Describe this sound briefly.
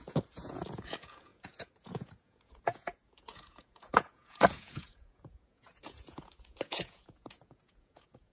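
Hatchet splitting firewood into kindling on a chopping block: irregular sharp chops and cracks, with the wood's fibres tearing as sticks are pried apart and split pieces knocking together, in scattered bursts with short pauses between.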